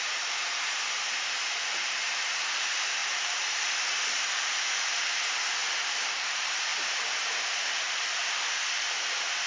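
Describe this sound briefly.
Steam locomotive standing with steam blowing off in a loud, steady hiss.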